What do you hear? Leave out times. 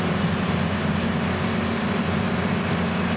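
Large diesel engines running steadily as a New Holland CR9070 combine harvester and a tractor towing a grain cart drive along a road.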